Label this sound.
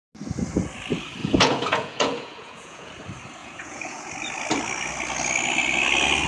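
tractor engine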